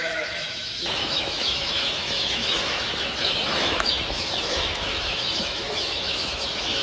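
A sheep bleating: one long, wavering bleat, cut off abruptly after about a second and a half. Then a steady high hiss of open-air background noise.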